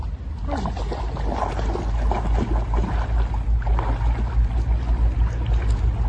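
Dogs splashing as they wade and swim through a shallow river, with irregular water splashes over a steady low rumble.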